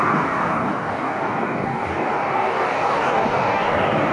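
Boeing 767-300 freighter's twin General Electric CF6-80C2 turbofans at climb power just after takeoff, a steady, even rumble with no distinct tones as the jet climbs away.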